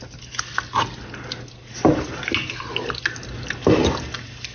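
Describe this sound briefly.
Wooden spoon stirring a thick, chunky mixture of ground beef, tomatoes and beans in a pot: faint, irregular wet squishes and the occasional light knock of the spoon.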